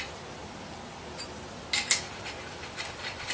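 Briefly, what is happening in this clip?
Metal hand tools clinking and clattering against a cast-iron engine block as a piston stop is unbolted and lifted out of a cylinder bore, in scattered sharp clicks and small bunches of knocks.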